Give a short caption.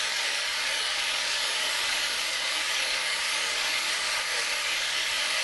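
Standing steam locomotive letting off steam.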